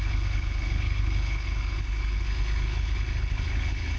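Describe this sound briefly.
Motorcycle engine running steadily at road speed, heard from on board.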